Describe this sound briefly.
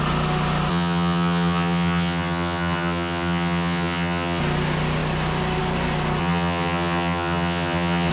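Stand-on commercial mower's engine running steadily as the mower is driven across the lawn, a loud, even hum with no change in pitch.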